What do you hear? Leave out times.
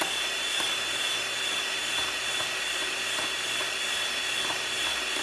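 Small handheld electric milk frother whirring steadily as it whips instant coffee, sugar and hot water into dalgona foam in a glass bowl.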